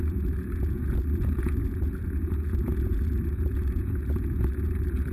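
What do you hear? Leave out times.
Mountain bike rolling along a dirt track, heard through a bike-mounted GoPro: a steady low rumble of wind and tyres on the microphone, with scattered small clicks and rattles from the bike over the ground.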